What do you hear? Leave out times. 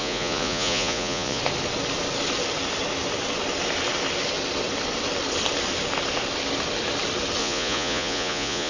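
Pieces of bhola fish frying in hot mustard oil in a kadai: a steady sizzle with scattered crackles.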